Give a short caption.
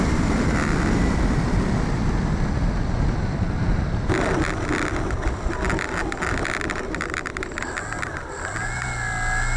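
Onboard sound of an E-flite Pitts electric RC model biplane: airflow and its electric motor as it glides in low.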